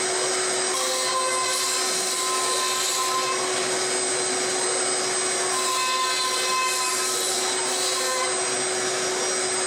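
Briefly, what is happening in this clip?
Five-axis CNC milling machine's spindle running with an end mill cutting across a wooden log: a steady whine over the hiss of the cutter chewing the wood.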